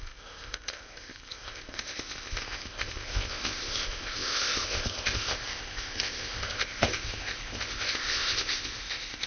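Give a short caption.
Commencal Meta V4.2 mountain bike rolling fast over dry fallen leaves on a descent: a continuous crunching and crackling from the tyres, peppered with rattling clicks and with wind rumbling on the microphone.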